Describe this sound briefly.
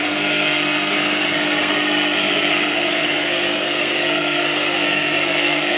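Hotpoint Aquarius WMF720P washing machine spinning its drum at a steady speed, its motor giving an even whine with several steady tones.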